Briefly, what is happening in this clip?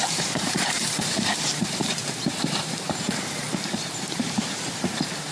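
Hoofbeats of a horse cantering on the sand footing of a riding arena: a continuous rhythm of dull thuds.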